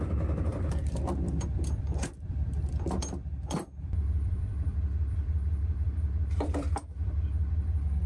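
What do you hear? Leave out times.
An engine idling with a steady low hum.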